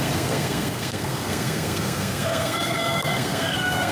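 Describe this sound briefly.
Hand-splashed water being poured over a baby monkey during a bath, running and dripping back into a plastic basin.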